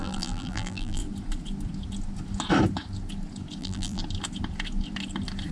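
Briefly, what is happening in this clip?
Small kitten eating wet cat food from a plastic bowl: quick, wet chewing and smacking clicks.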